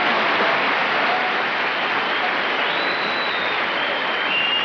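Studio audience applauding steadily, a dense wash of clapping, greeting a character's entrance.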